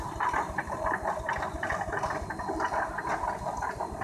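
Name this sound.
steam engine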